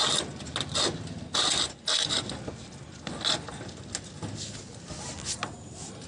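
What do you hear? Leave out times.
Irregular clinks and knocks as a PVC electrical conduit pipe is handled and tied onto steel rebar mesh.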